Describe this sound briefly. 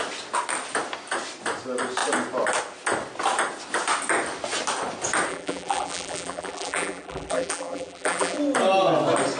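Table tennis balls being hit in rallies: a run of sharp, quick clicks off the bats and the table, with people talking in the background.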